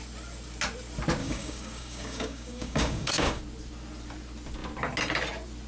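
Kitchen utensils and cookware clinking and knocking: a few separate clatters, the loudest a pair about two and a half seconds in, then a short cluster near the end.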